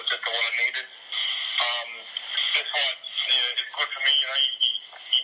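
Speech only: a man talking continuously over a phone line, thin-sounding with no bass.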